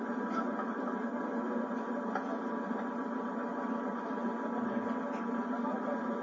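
Steady, noisy soundtrack of an old home-video tape heard through a television speaker, with a constant low hum and no clear single event.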